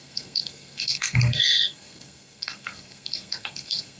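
Soft plastic clicks of TV box remote control buttons pressed one after another, irregularly, while moving across an on-screen keyboard, with a slightly louder click and handling noise about a second in.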